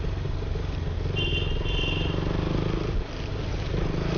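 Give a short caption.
KTM Duke 200's single-cylinder engine running as the bike rides along at low speed (about 25–30 km/h on the dash), heard from the rider's seat.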